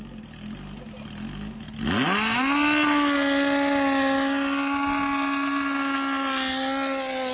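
Suzuki Hayabusa drag bike with a stretched swingarm idling, then about two seconds in the engine revs up sharply and is held at a high, steady pitch for a burnout, the rear tyre spinning and smoking. The note sags slightly and eases off near the end.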